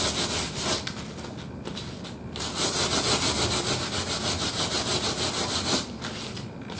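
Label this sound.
steel wool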